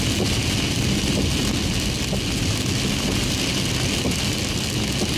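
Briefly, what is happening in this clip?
Heavy rain beating on a car's roof and windshield, heard from inside the cabin as a steady wash of noise, with the tyres running through standing water on a flooded road and the engine underneath.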